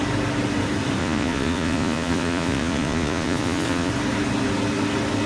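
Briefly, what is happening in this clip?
Steady hum and whir of running pressroom machinery around a sheet-fed offset press.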